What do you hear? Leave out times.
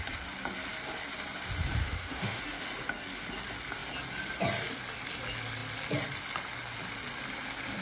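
Onions and ground spice masala sizzling in hot oil in a kadai, with a steady hiss throughout. A metal spatula stirs through it, clinking and scraping against the pan now and then.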